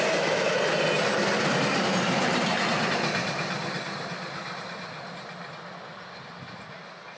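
Freight train of loaded log wagons rolling past on the rails, then going away: the noise stays loud for about three seconds and then fades steadily as the last wagon moves off.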